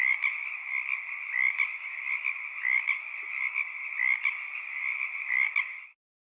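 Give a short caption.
Frogs croaking.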